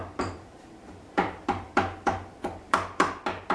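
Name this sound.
ratchet wrench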